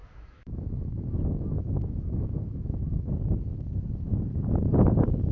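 Wind buffeting the microphone: a loud, gusting low rumble without any pitch, starting abruptly about half a second in and dropping away near the end.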